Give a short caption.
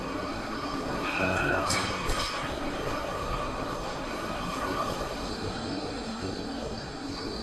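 Melbourne electric trams passing on street track.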